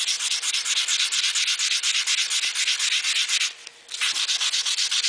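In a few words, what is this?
sandpaper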